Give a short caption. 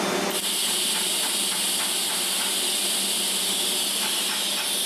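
Hand-held die grinder with a sanding drum running steadily, deburring and shaping titanium exhaust tube sections. It makes a constant whine.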